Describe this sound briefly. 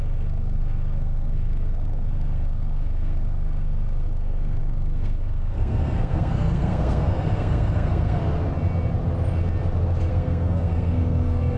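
City bus engine idling at a stop, heard from inside the bus.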